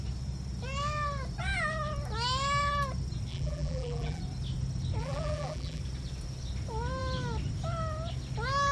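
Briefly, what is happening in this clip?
A kitten meowing over and over, about a dozen short meows that each rise and fall in pitch.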